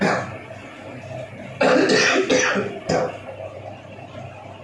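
A man coughing: two short coughs at the start, then a louder run of about three coughs around two seconds in.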